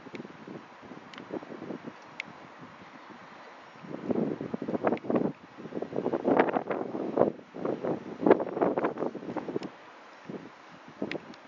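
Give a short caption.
Gusts of wind buffeting the camera's microphone in irregular rumbling bursts.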